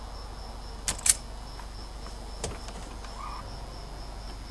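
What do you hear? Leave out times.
Scattered sharp clicks and short click runs from a hand crimping tool being worked on wire terminal pins.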